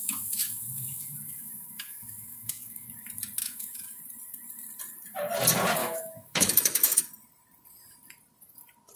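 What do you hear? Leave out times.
Metal grill tongs and spatula clinking and scraping against the grill grates and ribs as the ribs are lifted off, as scattered short clicks over a steady hiss.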